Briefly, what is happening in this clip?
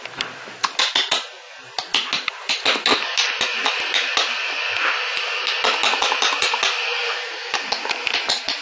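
Scottish Fold kitten licking and chewing its paw.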